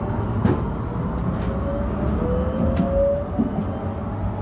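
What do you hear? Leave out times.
BVG HK06 U-Bahn train.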